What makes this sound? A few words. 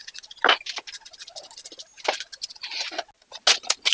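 hand sanding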